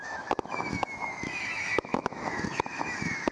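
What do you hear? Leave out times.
A fireworks display firing in rapid succession: dense bangs and crackling reports.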